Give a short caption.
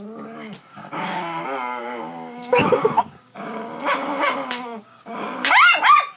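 Dog growling and barking, several sharp loud barks breaking out of a lower growl: a protective dog warning off someone who is hitting its owner.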